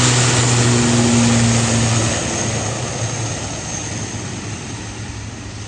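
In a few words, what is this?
turboprop airliner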